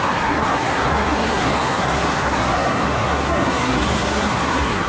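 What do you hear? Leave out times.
Road traffic on wet pavement: a steady hiss of tyres and engines that swells and fades several times as cars pass.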